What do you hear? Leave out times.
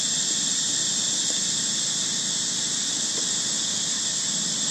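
Steady high-pitched drone of insects chirring in the trees, unbroken throughout.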